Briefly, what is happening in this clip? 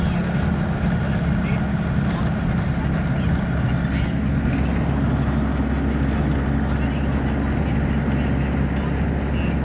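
Steady engine and road drone heard from inside the cabin of a moving vehicle on a rain-wet highway.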